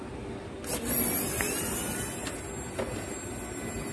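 Cordless electric precision screwdriver's small motor whirring for about two seconds, starting about a second in, as it turns a screw in a laptop's bottom panel; a sharp click comes right at the start.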